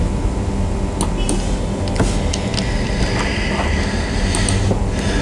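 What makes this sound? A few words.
computer mouse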